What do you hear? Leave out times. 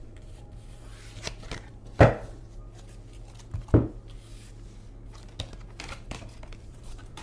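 A tarot deck being shuffled by hand: cards rustling and ticking against each other, with a few sharper knocks.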